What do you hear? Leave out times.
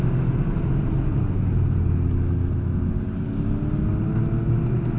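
Snowmobile engine running steadily on the trail.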